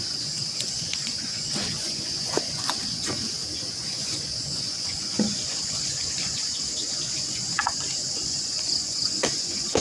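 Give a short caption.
A steady high-pitched chorus of crickets, with a wood campfire crackling in sharp, scattered pops and snaps.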